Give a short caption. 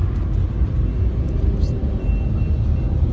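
Low, steady rumble of freight cars (covered hoppers and tank cars) rolling past a grade crossing, heard from inside a car's cabin.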